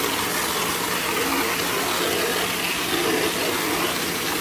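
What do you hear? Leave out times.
Pressure washer spraying a jet of plain water against vinyl siding and a concrete step: a steady hiss of spray over the machine's steady hum.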